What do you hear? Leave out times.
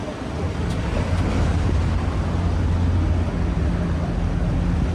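Seaside outdoor ambience: a steady rush of wind and sea surf.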